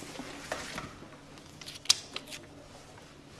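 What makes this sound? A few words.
paper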